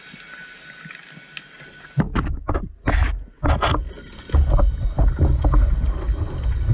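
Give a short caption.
Underwater sound picked up by a speargun-mounted camera: clicks and knocks from handling the speargun, line and speared white seabream, over a noisy water background. It goes quieter mid-way.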